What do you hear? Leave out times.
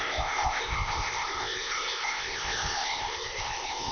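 Traxxas Slayer Pro's TRX 3.3 nitro engine running hard as the RC truck laps the track. Its high buzzing pitch climbs and falls again and again as the throttle opens and closes.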